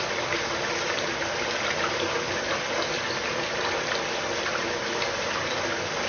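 Water running steadily from a bathtub spout and splashing into the tub.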